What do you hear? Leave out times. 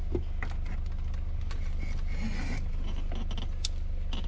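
Folded Ji-Move LC e-bike being pushed and shifted into a hatchback's boot: scattered clicks, knocks and chain rattles from the aluminium frame and rear rack.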